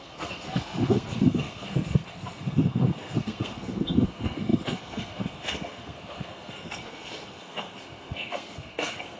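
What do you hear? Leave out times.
Passenger coaches rolling past on the track, the wheels knocking and clicking over rail joints.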